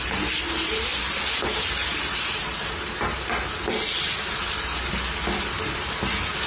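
Minced beef and onions sizzling in a nonstick frying pan as a wooden spoon stirs and scrapes through them. A few sharp knocks of the spoon against the pan stand out, the loudest about three and a half seconds in.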